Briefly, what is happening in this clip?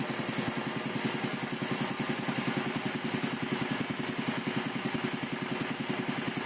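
Quincy QR-325 two-stage air compressor pump, belt-driven by a 5 hp single-phase electric motor at about 621 rpm, running steadily with an even, rapid pulsing beat while it pumps up the tank toward 50 psi. It runs fairly quietly, by no means loud.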